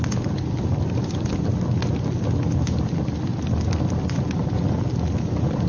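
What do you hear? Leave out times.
Wood fire crackling: irregular sharp pops and snaps over a low, steady rumble of burning logs.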